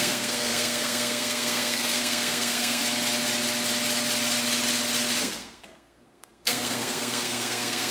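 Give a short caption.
Genie garage door opener motor running and driving the door, a steady hum with rattle.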